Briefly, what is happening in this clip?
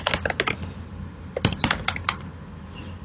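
Typing on a computer keyboard, in four short runs of keystrokes with pauses between.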